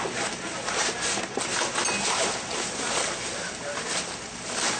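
A Border collie puppy moving about and chewing a toy: irregular soft rustles and small knocks.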